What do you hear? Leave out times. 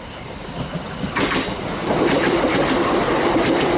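A multiple-unit passenger train running past a station platform, its wheels clattering over rail joints and points with a steady low hum from the running gear.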